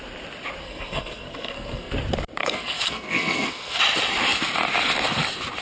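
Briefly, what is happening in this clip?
Outdoor rustling and handling noise with a few sharp clicks.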